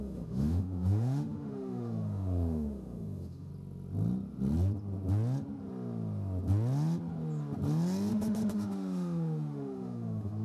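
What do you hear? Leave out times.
Ford Sierra 2.0 DOHC four-cylinder engine being revved over and over through a Remus aftermarket exhaust while the car is parked.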